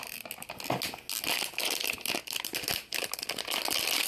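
Crinkly packaging being pulled open by hand to unwrap a small vinyl figure: continuous rustling and crinkling with many sharp crackles.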